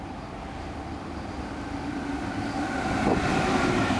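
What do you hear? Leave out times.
Double-deck intercity through train passing non-stop at speed, its wheels clattering over the rail joints.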